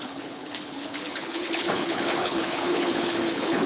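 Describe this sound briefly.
An engine passing by.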